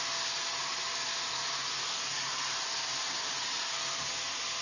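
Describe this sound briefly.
INALSA Dura Clean 800 W handheld vacuum cleaner running steadily with its brush attachment fitted.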